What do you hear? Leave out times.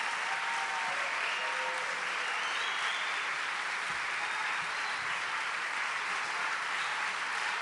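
Audience applauding steadily throughout.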